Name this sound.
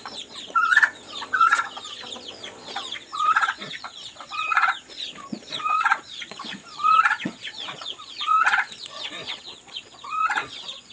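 chicken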